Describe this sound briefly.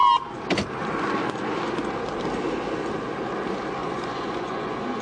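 Police car siren wailing.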